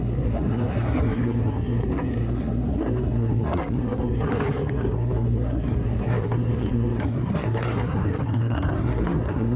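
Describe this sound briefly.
Fishing boat's engine running steadily under way, with wind buffeting the microphone and water rushing along the hull, and scattered light knocks.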